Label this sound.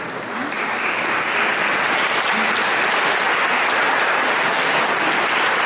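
audience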